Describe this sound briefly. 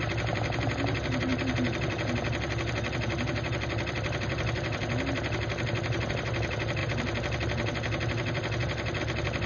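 Embroidery machine stitching at speed.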